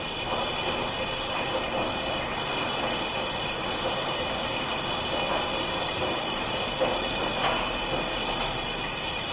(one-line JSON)
{"title": "berlin, ohlauer str., waschsalon - 1st floor, washing machines", "date": "2018-02-17 18:05:00", "description": "Berlin, Ohlauer Str., laundry, 1st floor, ambience\n(Sony PCM D50)", "latitude": "52.49", "longitude": "13.43", "altitude": "40", "timezone": "Europe/Berlin"}